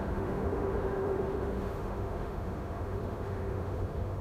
Foley, Street, Helicopter, Distant
Helicopter, Street